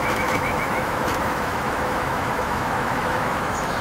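Steady rush of an open stream flowing over rocks and ice. A brief rapid run of high chirps sounds in the first second.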